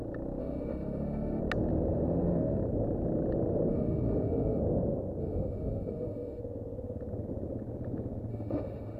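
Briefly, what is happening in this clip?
Single-cylinder off-road engine running under load as the rider crosses rough ground, its revs rising and falling.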